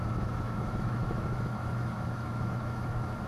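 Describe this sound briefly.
Kawasaki Ninja 250's parallel-twin engine running steadily under way, over even road and wind noise.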